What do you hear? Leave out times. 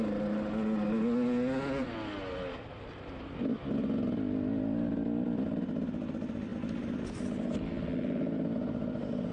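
Two-stroke motocross bike engine ridden hard.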